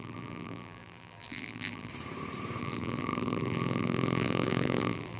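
A motor vehicle's engine hum that grows louder over a few seconds, then cuts off suddenly near the end.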